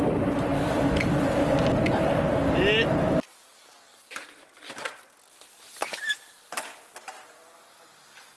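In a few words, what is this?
BMX bike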